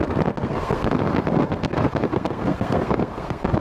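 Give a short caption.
Electric commuter train running at speed, heard from inside the carriage: a steady, loud rumble and rapid rattle of wheels on track.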